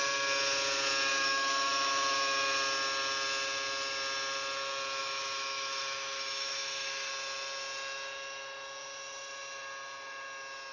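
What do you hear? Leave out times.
Redline .53 two-stroke glow engine with a Redline Hi Flow tuned pipe running in a T-Rex 600N RC helicopter.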